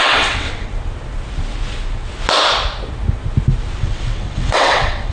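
Three sharp impacts, about two and a half seconds apart, each with a short ringing tail.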